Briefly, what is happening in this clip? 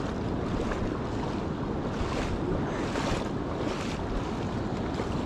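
Sea surf washing steadily around a wading angler.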